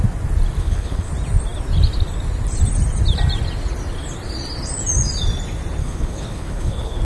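Wind buffeting the microphone as a low, uneven rumble, with a few small birds chirping faintly in the background.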